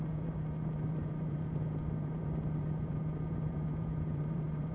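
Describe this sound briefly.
A camera drone's motors and propellers humming at one steady pitch, heard from the camera on board, over a rushing noise.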